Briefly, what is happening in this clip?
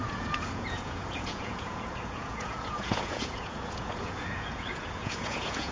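Goat kids nibbling and tugging at cloth trousers, with rustling and scattered small clicks and scuffs in dry straw. Faint, thin, wavering bird calls sound in the background.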